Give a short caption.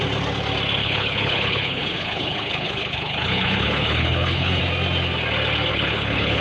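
JCB backhoe loader's diesel engine running close up while working the front bucket.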